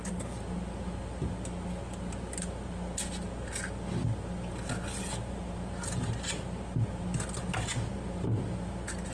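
Metal disher scraping cake batter from a stainless steel mixing bowl, with scattered clicks and scrapes of metal on metal and a louder knock near the end.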